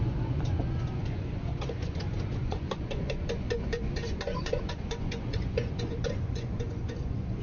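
Quick metallic clinks of a utensil against a metal mug, several a second, from about one and a half seconds in until near the end, as egg-and-vegetable filling is poured from the mug onto a martabak on a hot griddle. Under them runs a steady low rumble of the busy food stall.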